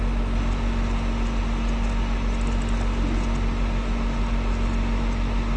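Steady background hiss with a low electrical hum from the recording setup, with no other events.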